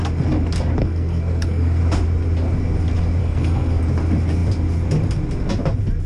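Gondola loading-station machinery humming steadily, with sharp clacks of skis being slotted into the cabin's outside ski rack and boots stepping onto the metal grating. It cuts off abruptly near the end.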